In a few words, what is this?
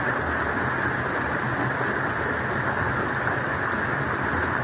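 noise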